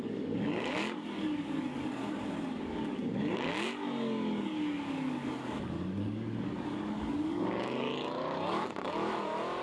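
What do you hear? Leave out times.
Aston Martin V8 Vantage AMR's 4.7-litre V8 with secondary catalyst replacement (de-cat) pipes.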